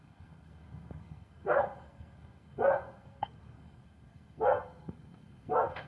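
A dog barking four times, single barks spaced about a second or two apart, with a light click between the second and third.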